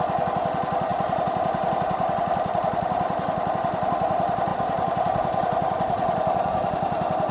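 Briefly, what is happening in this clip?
Boat engine running steadily under way, a constant mechanical hum with an even rapid pulse.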